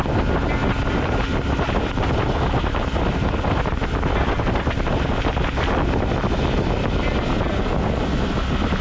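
Small motorboat under way at speed: its engine running steadily, mixed with wind buffeting the microphone and water rushing past the hull.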